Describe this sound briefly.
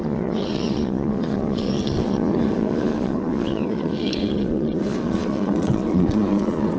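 Steady drone of a motorboat engine running across the lake.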